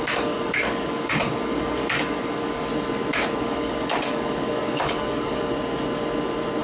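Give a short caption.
Keystrokes on a computer keyboard.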